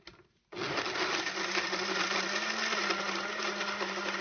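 Oster single-serve blender, its cup held pressed down on the base, starting with a few light knocks and then switching on abruptly under a second in, the motor running at a steady pitch as it blends a shake with ice.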